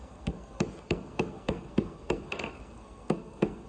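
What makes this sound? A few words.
blacksmith hammer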